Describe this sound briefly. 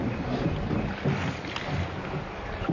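A wooden paddle working a small wooden boat through calm river water. It gives irregular splashes and knocks.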